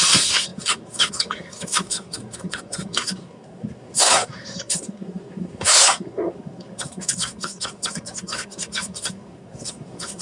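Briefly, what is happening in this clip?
Small clicks, taps and scrapes of tools and plastic parts as a dismantled BenQ MP515 projector is worked on by hand, over a low steady hum. About four short, loud hissing bursts break in.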